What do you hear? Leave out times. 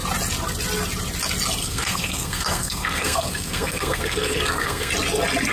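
Water running from a tap into a metal pot while a hand swishes chopped vegetables (bottle gourd stems, potato pieces and leaves) to wash them, with scattered splashes.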